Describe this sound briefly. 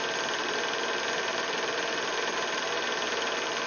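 Steady, unchanging hiss with a hum of several fixed tones, like a machine running or noise from the film transfer.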